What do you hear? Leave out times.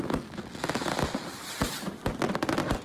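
Many fireworks going off at once in an unbroken barrage of bangs, pops and crackling.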